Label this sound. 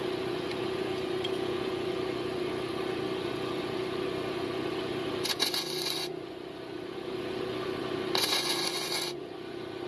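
MIG welder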